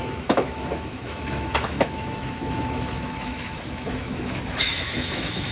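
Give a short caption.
German class 01 steam locomotive rolling slowly past at close range: a low rumble with scattered knocks and clanks from the running gear and the wheels on the rails.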